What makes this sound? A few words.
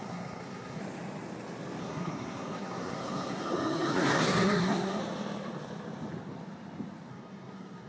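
go-kart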